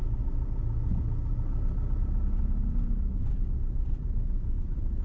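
Steady low rumble of the RV's engine and tyres, heard from inside the cab while driving slowly.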